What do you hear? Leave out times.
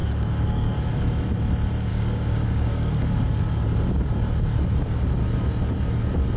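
Can-Am Commander side-by-side running steadily under way, its engine a low, even drone, with scattered faint light ticks.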